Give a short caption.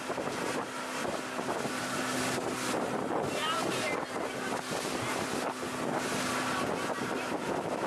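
Outboard-powered motorboat running at speed: a steady engine drone under the rush of wind and water, with wind buffeting the microphone.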